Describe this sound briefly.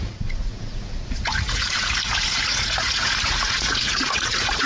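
Water poured in a steady stream from a jug into an earthenware cooking pot, splashing into the water already inside.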